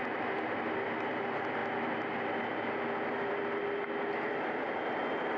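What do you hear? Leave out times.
Steady running noise of the Setsugekka diesel railcar heard from inside, with wheels on rail and the engine in a loud, continuous rumble, as if echoing in a tunnel.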